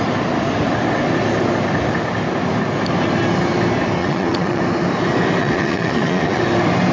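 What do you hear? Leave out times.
Boeing 747-400 turbofan engines running as the airliner taxis: a steady, loud jet noise with a faint whine.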